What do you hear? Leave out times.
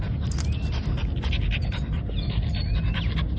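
French bulldogs panting hard while wrestling, with quick irregular breaths over a steady low rumble.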